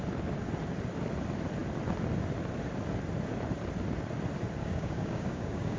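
Steady rumble of tyres and wind heard from inside a car driving at highway speed.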